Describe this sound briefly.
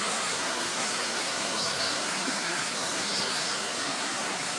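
Shallow rocky creek rushing over stones in small rapids: a steady, even rush of water.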